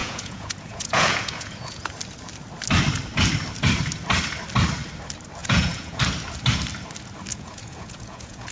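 Hammer blows on a house frame under construction. Two single bangs come first, then a quicker run of about eight bangs roughly half a second apart, then it stops.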